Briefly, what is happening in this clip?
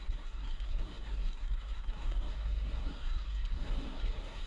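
Honda CR125 two-stroke single-cylinder dirt bike engine under riding load, its pitch sweeping up and dropping back again and again as the throttle is worked, over a steady low wind rumble on the helmet-mounted microphone.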